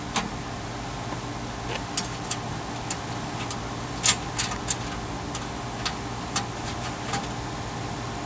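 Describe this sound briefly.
Irregular metal clicks and clanks, some in quick clusters, as a blocker plate and thermostat bracket are handled and fitted into an air machine's sheet-steel enclosure, over a steady hum.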